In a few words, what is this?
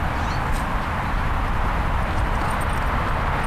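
ambient noise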